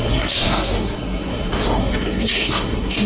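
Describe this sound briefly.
Eating sounds: fingers squishing and mixing rice with chicken curry on steel plates, with chewing, in a few short soft bursts.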